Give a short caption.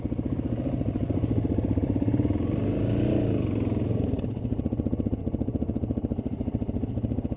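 Suzuki DRZ400S single-cylinder four-stroke dirt bike engine running under way on a dirt trail.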